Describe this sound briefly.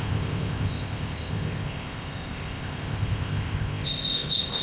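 Dense street traffic of many motorbikes and scooters with a city bus and cars: a steady low rumble of small engines.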